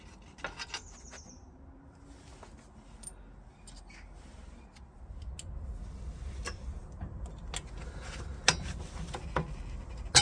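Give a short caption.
Irregular metal clinks and taps of pliers working on a rear drum brake's steel shoes and springs.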